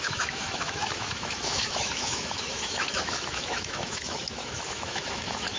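Newborn macaque twins suckling at their mother's nipples: small, irregular wet smacking and clicking mouth sounds.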